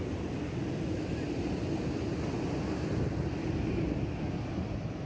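Ocean surf breaking on a beach, with wind blowing across the microphone: a steady low rumble.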